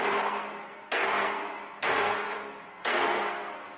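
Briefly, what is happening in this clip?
A hammer striking a chisel set against the bung fitting of a steel oil drum's lid, cutting the fitting out. A couple of light taps.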